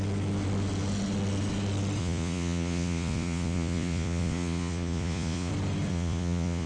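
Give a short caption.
Øveraasen airport snow-clearing trucks, with heavy engines and towed rotary sweepers and blowers, running past together. It makes a loud, steady machine drone with a deep constant hum under a rushing noise.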